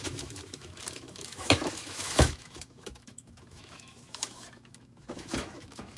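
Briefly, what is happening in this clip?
Clear plastic bag crinkling and rustling as a boxed welder is unwrapped and handled, with a few sharp knocks scattered through.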